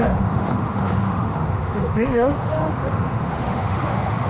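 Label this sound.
truck engine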